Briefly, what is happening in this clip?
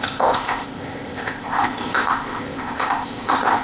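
Irregular clicks and knocks of hard plastic parts being handled and fitted on an electric pressure washer during assembly, over a faint steady low hum.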